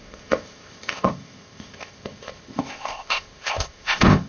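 A knife blade cutting through the paper seal stickers on a cardboard smartphone box, with light scratches and taps as the box is handled. Two louder knocks come near the end.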